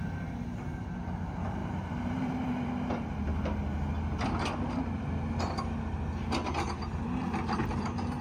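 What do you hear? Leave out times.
Volvo EC210B hydraulic excavator working: the diesel engine runs under load with a steady hydraulic whine that dips and rises slightly in pitch as the boom, arm and swing are operated.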